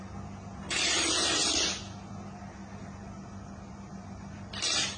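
A row of toy dominoes toppling in a chain on a hard floor: a rapid clatter about a second long, starting about half a second in. A shorter clatter follows about four and a half seconds in as the last dominoes fall.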